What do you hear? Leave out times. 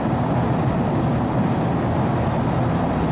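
Cabin noise of an airliner in flight: a steady rush of engine and airflow noise with a low drone underneath, unchanging throughout.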